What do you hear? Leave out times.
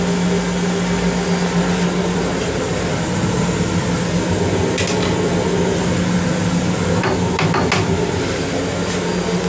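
Steady low mechanical hum and rumble of an M7 electric railcar's equipment and ventilation inside its small restroom, the drone weakening and returning a few times. A few sharp plastic clicks and knocks come through it.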